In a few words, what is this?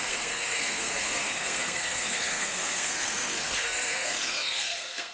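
miter saw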